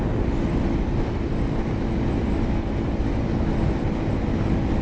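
Lifan KPM 200's single-cylinder engine running steadily at highway cruising speed, mixed with wind rushing over the helmet-mounted microphone.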